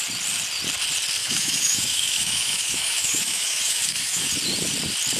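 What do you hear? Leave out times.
Electric motor of a small radio-controlled drift car whining, its pitch rising and falling over and over as the throttle is worked. There are occasional low rumbles now and then.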